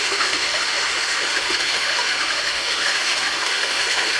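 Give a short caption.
Shallow rocky stream running over stones, a steady rush and trickle of water, with a thin steady high whine above it.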